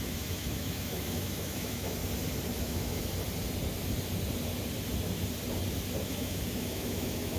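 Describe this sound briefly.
Grain auger running and wheat pouring from its spout into a grain trailer: a steady rushing noise with a low hum underneath.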